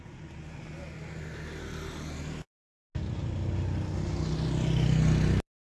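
A motor vehicle's engine running close by and growing steadily louder, as if approaching. The sound drops to dead silence twice for about half a second and comes back louder each time.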